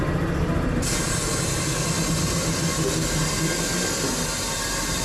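A low mechanical rumble. About half a second in, a loud, even hiss starts abruptly; it holds steady for about five seconds and cuts off abruptly near the end.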